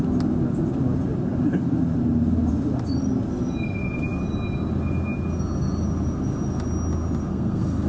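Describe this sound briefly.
Steady low rumble of a bus driving, heard from inside the cabin.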